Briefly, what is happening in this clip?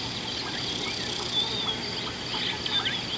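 A steady high insect trill.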